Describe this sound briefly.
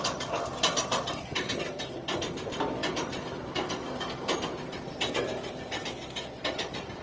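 Tractor-towed Kivi-Pekka stone picker at work: a dense, rapid clatter of stones and soil rattling through the machine, over the steady hum of the tractor engine.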